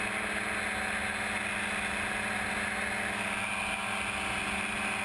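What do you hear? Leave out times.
Ultralight trike's engine and propeller running at high power.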